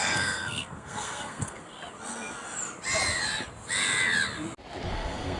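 Gulls calling over a river, a string of short harsh cries that rise and fall in pitch, loudest a little past the middle. Near the end a low steady rumble takes over.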